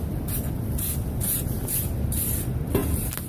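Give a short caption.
Street noise.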